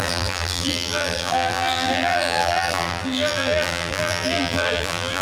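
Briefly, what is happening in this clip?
Basketball game in a gymnasium: a ball bouncing on the hardwood court amid many people's voices, echoing in the large hall.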